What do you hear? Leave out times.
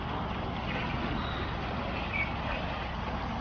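Steady low rumble of a small fishing boat out on a lake, slowly growing a little louder.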